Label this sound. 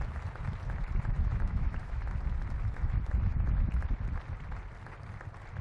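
crowd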